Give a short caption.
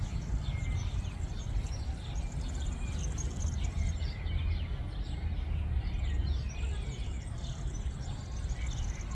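Steady low wind rumble on the microphone, with faint, scattered bird chirps throughout.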